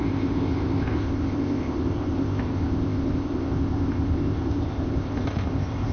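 Steady hum inside a stationary SMRT C151B metro car: the air-conditioning and onboard equipment running with one steady low drone, while the train stands at the platform.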